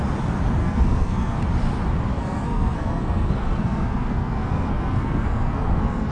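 Steady outdoor background noise: a low, fluctuating rumble with hiss above it and no distinct event.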